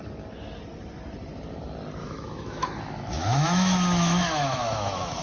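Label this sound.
chainsaw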